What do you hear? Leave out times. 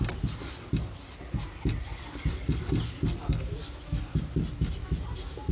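Marker pen writing on a whiteboard: an uneven run of short strokes and taps as letters are written by hand.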